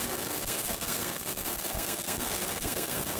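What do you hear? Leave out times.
Shielded metal arc (stick) welding arc crackling and hissing steadily as a vertical bead is run up a steel plate.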